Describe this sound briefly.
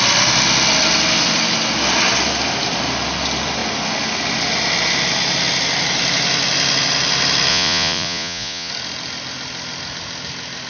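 Massey Ferguson 399 tractor's six-cylinder diesel engine running as the four-wheel-drive tractor drives slowly around.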